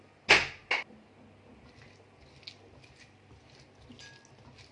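A hand tossing sliced green peppers in a wet spice marinade in a glass bowl: two sharp, loud noises close together about half a second in, then faint, scattered squishing of the coated peppers.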